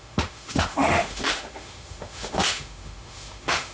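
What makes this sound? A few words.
dog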